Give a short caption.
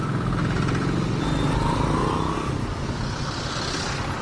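A Yamaha Mio Sporty scooter's single-cylinder engine running steadily while riding in traffic.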